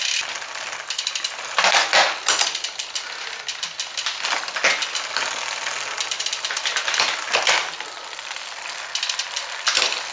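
Bicycle chain running over a spinning 10-speed 11-40 rear cassette and Shimano Tiagra rear derailleur, with a fast, steady ticking of the freehub pawls and a few louder clicks scattered through.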